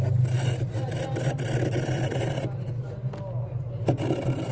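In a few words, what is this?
frost scraping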